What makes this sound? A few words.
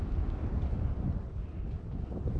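wind noise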